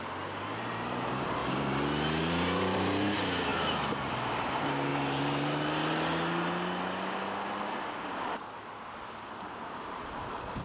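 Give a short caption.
Supercar engines accelerating hard as cars pull away, the engine note climbing and dropping sharply at each upshift.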